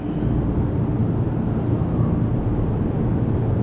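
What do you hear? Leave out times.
Steady low rumble of a busy railway station, with a faint hum underneath; it starts abruptly.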